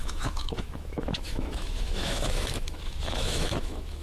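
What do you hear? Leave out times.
Repeated crunching bites and chewing of a cake made of ice: hard, crackly crunches as teeth break through the frozen layer.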